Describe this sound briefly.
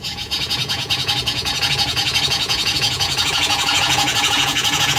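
Antique New Rogers treadle fretsaw running, its blade cutting fretwork with a fast, even rasping stroke over the clatter of the foot-driven mechanism.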